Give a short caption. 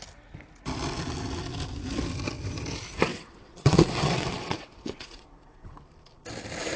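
Skateboard wheels rolling on rough asphalt over several runs of ollie attempts, a steady rumble that starts and stops.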